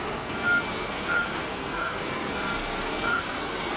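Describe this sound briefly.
Steady airport apron noise: a continuous hum and whine of idling aircraft engines.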